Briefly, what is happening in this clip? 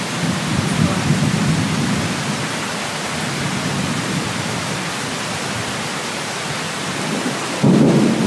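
Thunderstorm: steady rain with thunder rumbling.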